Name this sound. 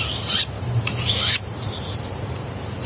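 knife sharpener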